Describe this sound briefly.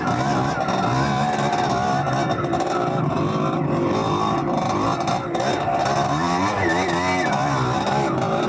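Single-cylinder dirt bike engine being ridden off-road, its revs rising and falling.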